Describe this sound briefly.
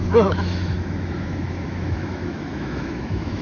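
A steady low mechanical hum.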